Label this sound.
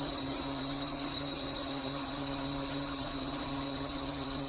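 electric motor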